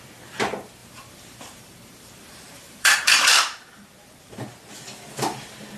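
Handling noise from a plastic curling iron being worked in the hair: a few light clicks, and a short loud clatter of three or four strikes a little after two and a half seconds in.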